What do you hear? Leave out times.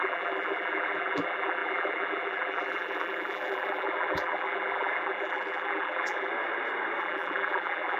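Steady hiss of AM static from a CB radio's speaker, with no station readable through it, and a few faint ticks.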